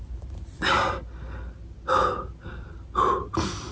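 A person breathing hard and gasping during push-ups, with four short, loud breaths about one a second.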